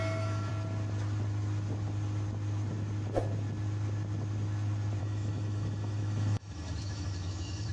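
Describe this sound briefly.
Boat engine running steadily under way, a low drone.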